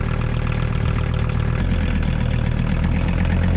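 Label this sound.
van engine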